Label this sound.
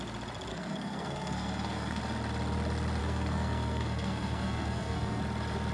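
outboard motor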